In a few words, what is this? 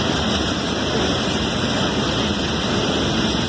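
train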